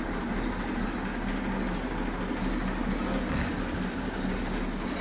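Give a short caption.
Massey Ferguson 1035 DI tractor's 2400 cc Simpson diesel engine running steadily while the tractor is driven forward.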